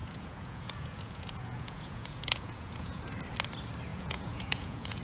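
Small wood fire of twigs and sticks crackling, with irregular sharp pops and snaps several times a second over a low steady rumble.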